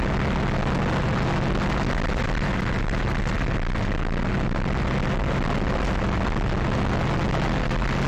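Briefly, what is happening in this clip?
Monster truck engine running loud and constant as the truck drives over a dirt track, its note rising and falling with the throttle, heard from inside the cab.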